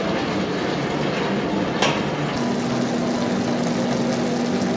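Pork bulgogi simmering and sizzling in its sauce in a stainless steel pot, with a single metal clink of a utensil against the pot about two seconds in. A steady low tone joins about halfway through.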